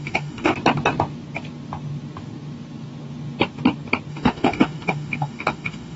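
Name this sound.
stylus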